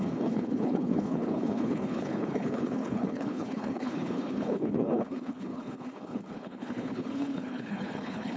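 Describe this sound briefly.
Motorcycle engine running steadily while riding.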